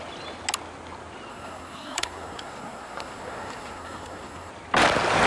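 Water lapping at a boat-ramp pontoon, faint and steady, with a couple of sharp clicks. About four and a half seconds in, a much louder rushing noise comes in.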